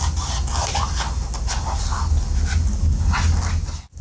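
Scissors cutting through a sheet of EVA craft foam: faint, irregular snips and crunches, over a low background hum.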